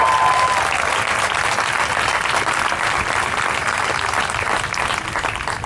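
Audience applauding, with a few cheering shouts at the start; the clapping eases off and dies away just before the end.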